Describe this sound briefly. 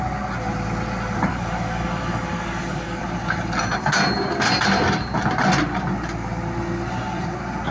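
Tata Hitachi hydraulic excavator working: its diesel engine runs steadily, with bursts of clanking and scraping several times as the arm and bucket dig and swing.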